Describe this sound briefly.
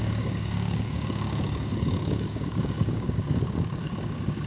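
Farm tractor's diesel engine running steadily, pulling a rotary tiller through a flooded paddy field.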